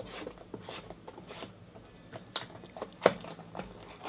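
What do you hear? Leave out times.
Plastic and paper wrapping on a trading-card box crinkling and tearing as it is opened by hand: scattered sharp crackles.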